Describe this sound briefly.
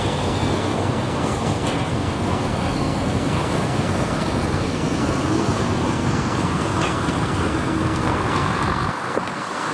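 Matador ME210LC-1 crawler excavator's diesel engine running under load as it digs and swings.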